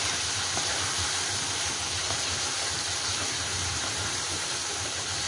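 Bottle gourd and radish curry sizzling in a pan of hot ghee as it is stirred with a wooden spatula: a steady frying hiss with a few faint scrapes.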